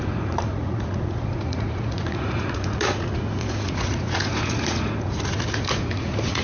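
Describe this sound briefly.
Clear plastic shrink-wrap being pulled off a Blu-ray slipcase by hand, crinkling and crackling in separate sharp rustles.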